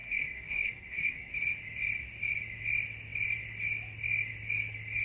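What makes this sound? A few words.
insect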